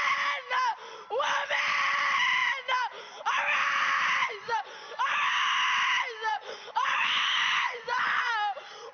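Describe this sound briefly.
A young woman screaming into a handheld microphone.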